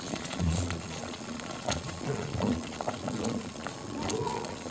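Thick fava-bean and split-pea purée bubbling in a steel pot, with irregular small pops and a few soft low plops as bubbles burst through the thick mash.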